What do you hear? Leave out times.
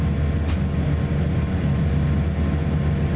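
Cabin noise of a Boeing 787-8 taxiing, heard from a seat over the wing: its Rolls-Royce Trent 1000 engines at idle and the cabin air make a steady low hum with several steady tones above it.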